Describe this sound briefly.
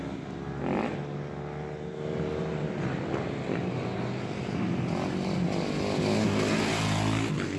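Motorcycle engines revving hard as the bikes ride past on wheelies one after another, the engine pitch sweeping up and down with each pass.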